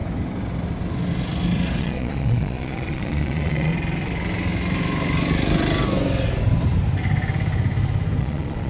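Street traffic: vehicle engines running and passing along the road, a steady mix of motor noise.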